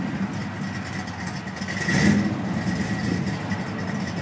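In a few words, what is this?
car engine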